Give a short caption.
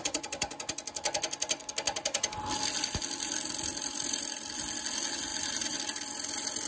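Wood lathe spinning a wood-and-epoxy blank while a hand gouge cuts into it, throwing shavings.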